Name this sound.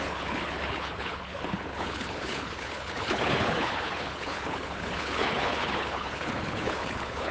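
waves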